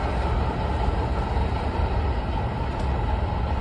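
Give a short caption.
Steady rumble of a passing train moving off through an underground station and its tunnel, with a faint hum over it.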